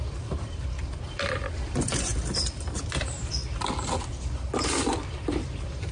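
Repotting handling noise: gloved hands working among soil, gravel and pots give a few sharp clicks and knocks, with a short scraping rustle about five seconds in.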